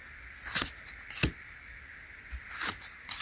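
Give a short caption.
Pokémon trading cards being flipped through by hand, one card slid off the front of the stack and tucked behind the others.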